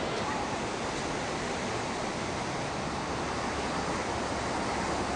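Steady rushing noise with no distinct events: outdoor wind and ambience on the camera microphone.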